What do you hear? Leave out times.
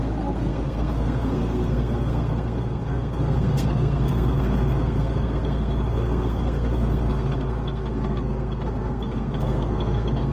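A Trabant 601's two-cylinder two-stroke engine running with road noise, heard from inside the cabin while driving.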